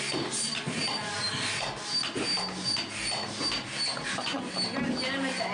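Manual air pump inflating an air mattress, worked in quick, even strokes of about three a second, each stroke with a short rasping squeak.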